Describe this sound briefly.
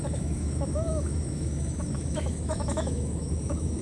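Chickens clucking in short, scattered calls, over a steady low rumble and a thin, steady high-pitched tone.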